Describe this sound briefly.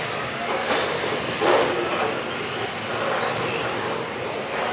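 Electric RC touring cars racing: several small motors whine at high pitch, rising and falling over and over as the cars accelerate and brake around the track. A few sharp knocks stand out.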